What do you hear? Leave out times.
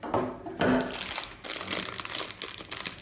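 Thin plastic accessory bags crinkling as cables and parts are unwrapped, in two long stretches. Between them come a few sharp plastic clicks.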